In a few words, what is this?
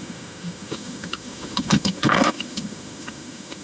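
hand handling parts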